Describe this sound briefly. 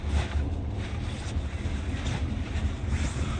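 Steady wind buffeting the microphone, a heavy low rumble, with intermittent rustling of new spinnaker sailcloth being pulled from its bag.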